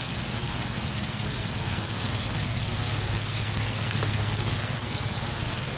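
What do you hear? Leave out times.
Insects trilling steadily in a high continuous tone.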